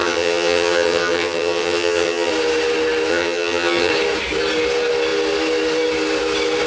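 Steam locomotive's chime whistle on the Six Flags Railroad blowing two long blasts, several notes sounding together as one chord, with a very short break between them about four and a half seconds in.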